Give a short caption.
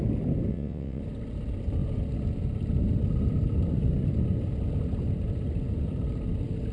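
Wind buffeting the microphone in gusts, with water lapping against a small boat's hull.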